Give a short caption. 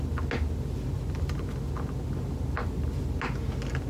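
Light, scattered metal clicks and taps of a tiny screwdriver turning the small screws of a metal turn-lock back plate, a dozen or so irregular ticks over a steady low hum.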